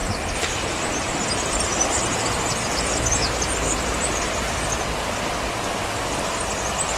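Small birds chirping and twittering, many short high calls scattered throughout, over the steady rush of river water and a low rumble.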